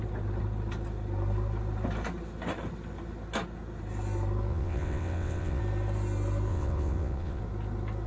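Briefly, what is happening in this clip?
JCB 3DX backhoe loader's diesel engine running steadily under load as the backhoe arm digs and lifts soil.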